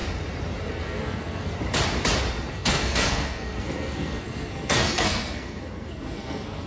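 Amtrak Amfleet passenger coaches rolling past at close range: a steady rumble with the wheels clacking over the track in pairs as each truck's two axles cross. The last car passes about five seconds in, and the sound then fades as the train moves away.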